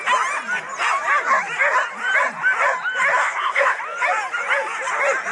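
Many sled dogs barking, yipping and whining all at once in a dense, overlapping chorus of short high calls. It is the keyed-up clamour of a dog yard as teams are readied to run.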